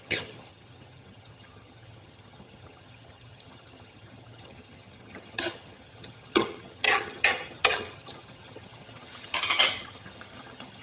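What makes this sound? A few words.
spatula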